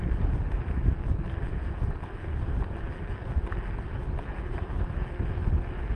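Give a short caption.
Steady wind rushing over the microphone of a camera on a mountain bike coasting fast downhill on asphalt, with tyre and road noise underneath.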